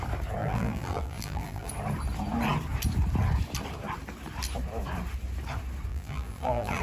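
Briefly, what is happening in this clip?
Several shepherd-husky mix dogs vocalising as they play-wrestle, with short yips and whines coming in clusters.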